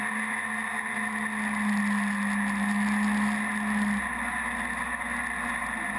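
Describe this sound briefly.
Mini jet boat's engine running steadily under way.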